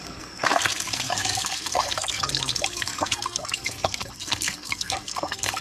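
Hands stirring through a bucket of water full of live loaches: busy splashing and sloshing that starts about half a second in.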